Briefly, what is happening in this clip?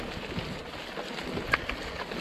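Mountain bike rolling over a loose, stony track: a steady rush of tyre noise with frequent small knocks and rattles from stones and the bike, with wind on the microphone.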